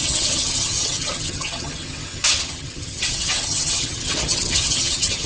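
Water running from a kitchen tap into a plastic mixing bottle, filling it to dilute the cleaner concentrate, with a single sharp click a little before the middle.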